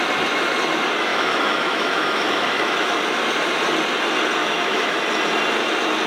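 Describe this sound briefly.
Radio-controlled scale model Caterpillar D9 bulldozer crawling on its tracks: the steady mechanical running of its electric drive and tracks.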